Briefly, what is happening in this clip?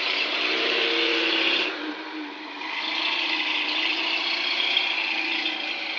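Exhaust of a 1964 Opel Rekord A heard close to the tailpipe: a rough, rushing exhaust noise over the engine note, loud in two long stretches.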